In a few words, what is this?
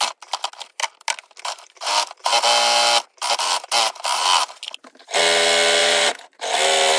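sewing machine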